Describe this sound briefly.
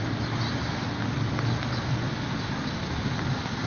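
Steady outdoor background noise of road traffic and wind.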